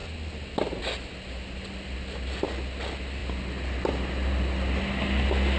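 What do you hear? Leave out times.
Tennis rally on a clay court.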